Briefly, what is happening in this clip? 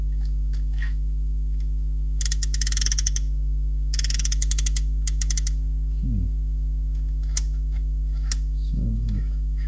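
Plastic toy excavator being handled.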